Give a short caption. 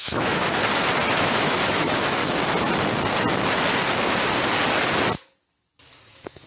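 Aluminium stovetop pressure cooker venting steam through its weight valve: a softer, uneven hiss.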